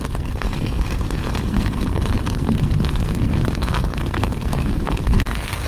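Light rain pattering on a tent's fabric, heard from inside the tent: faint, irregular single taps of drops over a low hiss.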